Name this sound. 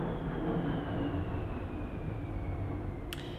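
rumble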